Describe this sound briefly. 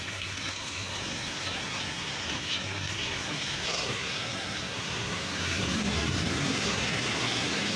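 Steady rain falling and pattering on hard surfaces.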